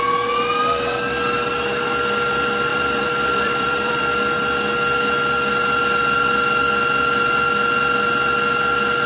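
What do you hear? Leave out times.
Electric stand mixer starting up, its motor whine rising to speed as the wire whisk beats batter in a stainless steel bowl. The pitch dips briefly and recovers, holds steady.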